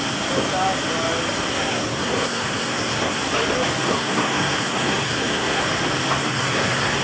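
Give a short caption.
Steady, loud rushing hiss of the cargo hold of a military transport aircraft.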